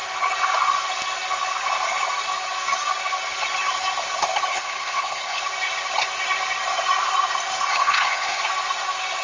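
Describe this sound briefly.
Soft graphite pencil scratching and shading on drawing paper, a steady scratchy rasp.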